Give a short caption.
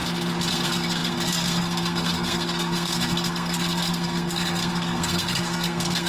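Microwave oven running with a steady hum, over a continuous dense crackle from a de-glassed 12W6 vacuum tube arcing and burning inside it.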